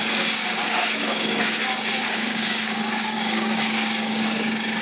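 Wire shopping trolley rattling steadily as it is pushed along a hard store floor, with a steady hum underneath.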